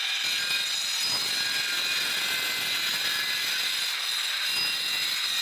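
Handheld electric power tool working on the granite window frame, running steadily at full speed with a loud, high-pitched whine.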